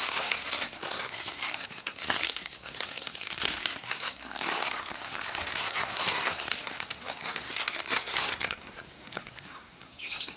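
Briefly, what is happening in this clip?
Outdoor yard ambience: a steady high insect trill.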